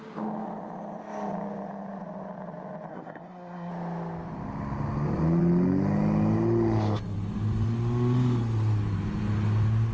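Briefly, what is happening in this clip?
BMW F30's petrol engine heard at the tailpipe of its custom exhaust while driving. It runs steadily.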